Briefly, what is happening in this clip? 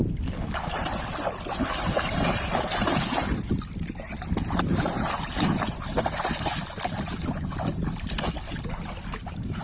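Shallow water splashing and sloshing as a child crawls and wades through it, groping with his hands. The splashes are irregular.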